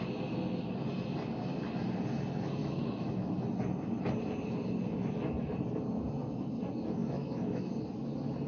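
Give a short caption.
Hand-held electric hot-air blower, of the hair dryer or heat gun kind, running steadily: a loud, even rush of air over a motor hum with a thin high whine.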